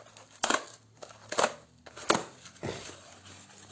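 A knife cutting through packing tape and cardboard on a small box: four short, sharp cuts, the first about half a second in and the rest following at under a second apart.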